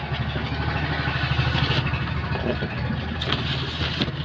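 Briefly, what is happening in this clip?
Corrugated cardboard wrap and bubble wrap rustling and crackling as they are pulled back inside a cardboard shipping box, with a few sharp clicks.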